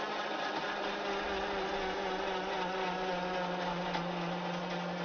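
Electric winch motor running steadily under load as it hauls a quad up loading ramps, powered by the quad's small battery. Its hum sags slightly in pitch just as it starts.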